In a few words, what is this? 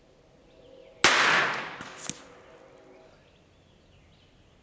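revolver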